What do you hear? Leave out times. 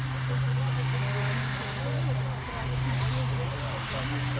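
A steady low engine drone, with the voices of people around it.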